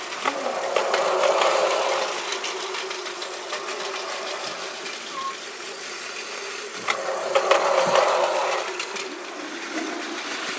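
Battery-powered toy train's small electric motor whirring steadily as it runs on plastic track, with many small clicks from the running gear; it grows louder twice, about a second in and again past the middle, as the train passes close by.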